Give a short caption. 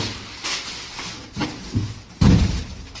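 Handling noise from a boxed split-type air conditioner outdoor unit being carried and set down: a string of knocks, bumps and thumps.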